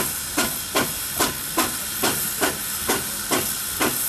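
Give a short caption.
Fowler steam ploughing engine working hard on its winch.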